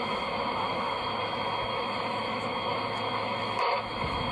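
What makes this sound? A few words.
radio static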